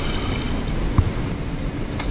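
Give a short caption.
Low, muffled water and wind noise around a kayak at sea.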